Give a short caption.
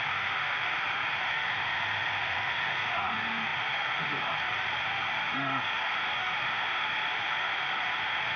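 Steady FM receiver static hiss from a handheld radio's speaker, squelch open on the space station's UHF downlink, with a few faint, broken voice fragments coming through: the repeater's signal is fading out.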